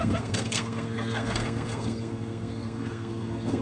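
Domestic pigeons cooing softly in a loft, over a steady low hum and a few light clicks.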